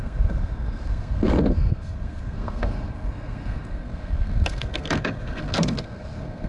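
Handling clatter of fishing gear on a plastic kayak: a knock about one and a half seconds in, a single click, then a quick cluster of sharp clicks and rattles around four and a half to five and a half seconds in, over a steady low rumble.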